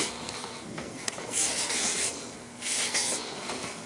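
Marker pen drawing on a paper flip chart: about three short scratchy strokes, each under a second long.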